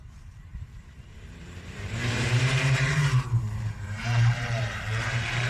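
Joyance JT10L-606QC agricultural sprayer drone's motors and propellers spinning up about one and a half seconds in as it lifts off, then a steady propeller hum whose pitch wavers up and down as it climbs and holds a hover.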